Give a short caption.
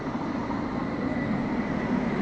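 A Tatra T3 tram pulling away from a stop and passing close, its electric traction motors giving a steady whine over the rumble of steel wheels on the rails. Later, street traffic with a slowly rising whine.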